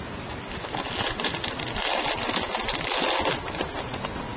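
A trading card pack being handled: the wrapper crinkling and cards sliding against each other, a run of light rustles and clicks with two louder rustles near the middle.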